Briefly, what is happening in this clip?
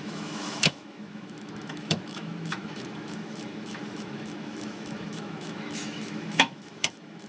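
Hand ratchet clicking in a long, fairly even run as it backs out the oil pressure relief valve on a 6.0 Ford Powerstroke diesel, with a few louder sharp clicks. A steady low hum runs underneath.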